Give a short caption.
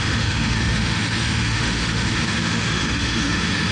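Cordless portable band saw (portaband) cutting through the cast-aluminium exhaust spigot of a Harley-Davidson Panhead cylinder head.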